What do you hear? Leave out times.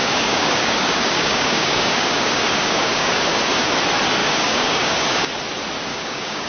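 Steady roar of rushing water from a waterfall, heard as a loud, even hiss.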